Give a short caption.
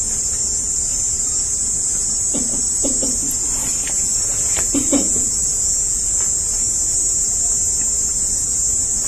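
Crickets chirping in a steady, unbroken high-pitched chorus.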